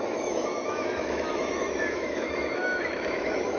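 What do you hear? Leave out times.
Electric drive motor and gearbox of a radio-controlled model truck whining as it drives through mud, the high whine rising and falling with the throttle.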